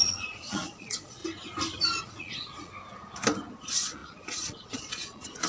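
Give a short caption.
Wet squishing, smacking and clicking of fingers mixing rice into runny palak dal on a steel plate, along with the eater's mouth and chewing sounds.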